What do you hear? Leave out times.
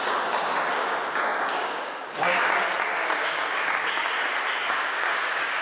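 Table tennis rally: the celluloid ball clicks sharply off rubber paddles and the table in quick succession, echoing in a hard-walled hall, with voices in the background.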